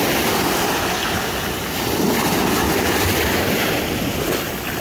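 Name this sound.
ocean waves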